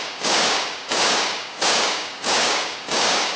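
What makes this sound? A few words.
gunshot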